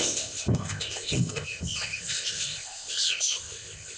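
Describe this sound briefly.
Personata (masked) lovebirds chirping with many short, high chirps, broken by a few short bursts of rustling noise.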